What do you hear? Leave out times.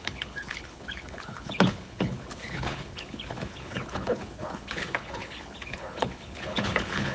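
Young quail giving faint, scattered soft peeps and clucks, with a few light knocks and scuffs in between.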